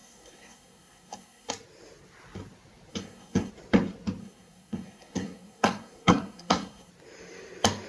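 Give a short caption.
A clear acrylic stamp block tapping again and again on a stamp ink pad while the stamp is re-inked.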